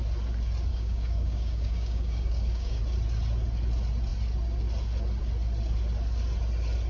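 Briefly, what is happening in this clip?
A steady low hum, unchanging.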